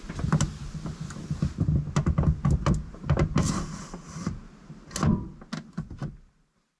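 Rustling and a run of small knocks and clicks as a person shifts about and handles things in the confined space of a camper van. The loudest is one sharp click near the end, as the battery camping lantern is switched off.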